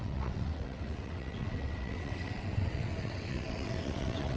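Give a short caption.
Steady city street background noise, dominated by a low rumble.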